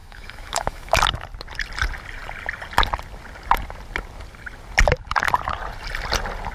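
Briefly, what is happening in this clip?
Underwater sound picked up by a submerged camera: scattered sharp clicks and crackles, with a few short bursts of bubbling, gurgling water.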